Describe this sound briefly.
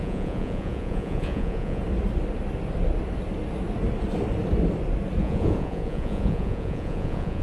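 New York City subway train running between stations, heard from inside the car: a steady rumble and rattle of wheels on the rails.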